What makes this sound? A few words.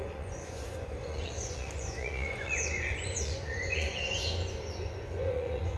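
birds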